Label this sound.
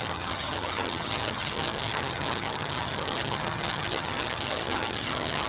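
rain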